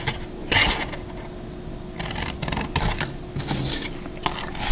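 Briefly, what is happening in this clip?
Scissors cutting through cardstock in a series of short, irregular snips.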